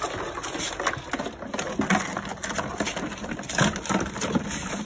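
Live crabs clattering and scrabbling, shells and legs knocking on a hard plastic tote as they are dropped in by hand, with louder knocks about two seconds in and again near four seconds.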